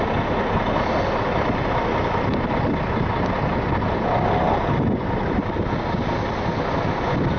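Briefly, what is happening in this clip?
Heavy vehicle engine idling with a steady rumble and drone.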